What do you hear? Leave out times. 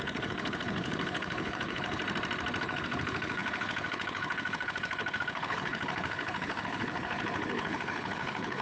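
Two-wheel walking tractor's single-cylinder diesel engine running steadily under load, with the splash and slosh of its steel cage wheels churning mud and water while puddling a flooded rice paddy.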